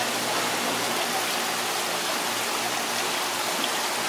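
Steady rush of water circulating and aerating in live fish tanks, with a faint low hum underneath.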